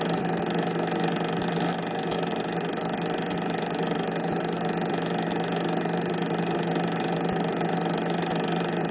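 Steady low hum with a faint hiss, unchanging throughout and without any distinct events: the background noise of a soundtrack laid under silent cine film.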